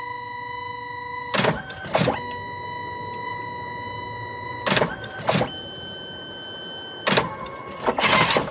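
DNP dye-sublimation photo printer printing a photo strip. A steady motor whine shifts to a different pitch about five and a half seconds in, and pairs of brief, louder mechanical noises come about one and a half, four and a half and seven seconds in.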